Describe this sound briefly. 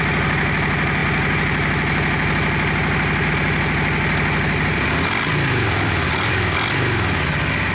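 Harley-Davidson Road King's big V-twin idling steadily.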